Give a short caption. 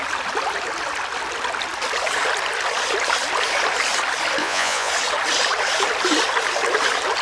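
Shallow stream running over rocks, a steady rushing and trickling, with a few louder splashes as someone wades and works their hands in the water.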